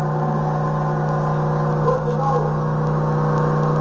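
A steady, low droning hum of several held tones, with faint talking coming in about halfway through.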